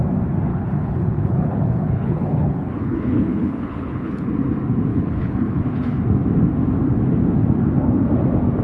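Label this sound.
aircraft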